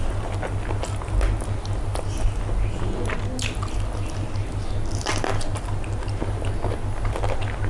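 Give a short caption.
Close-miked chewing of chicken curry and rice, with wet mouth sounds and scattered sharp clicks, and fingers squishing the rice and curry on the plate.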